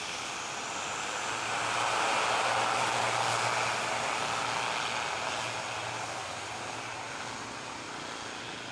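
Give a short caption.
Steady drone of an ATR 72-600 turboprop's engines on the runway, mixed with road traffic.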